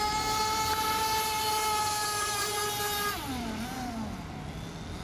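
Radio-controlled speed boat's motor whining steadily at high speed, then dropping sharply in pitch and wavering downward about three seconds in as the throttle comes off and the boat slows.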